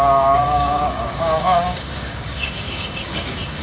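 A man's voice holding one long, slightly wavering buzzing note that bends and stops about two seconds in. After it there is a low, steady market background.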